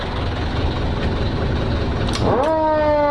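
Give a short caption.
Mitsubishi Fuso Canter fire truck's engine running with a steady hum.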